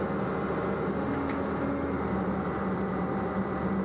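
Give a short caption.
A John Deere excavator's diesel engine running steadily close by, a low even drone with a higher tone coming and going as the boom and bucket work.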